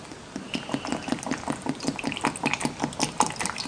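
Liquid poured from a carton into a plastic blender cup packed with frozen fruit. It makes a faint, irregular splashing and pattering that starts about half a second in and gets busier as the pour goes on.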